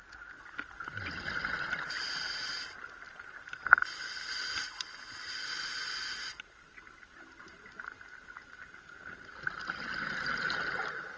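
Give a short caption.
Scuba diver breathing through a regulator underwater.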